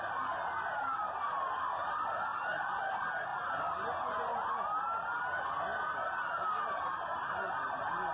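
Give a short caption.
Several emergency-vehicle sirens wailing at once, each sweeping slowly up and down in pitch, their cycles overlapping out of step.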